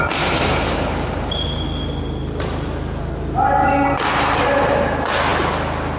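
Badminton rackets striking a shuttlecock during a doubles rally: about four sharp hits a second or more apart, the loudest about four seconds in, each ringing briefly in the hall.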